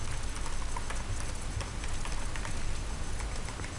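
Computer keyboard being typed on: a quick, irregular run of faint key clicks.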